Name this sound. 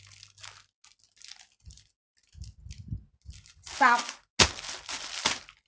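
plastic bag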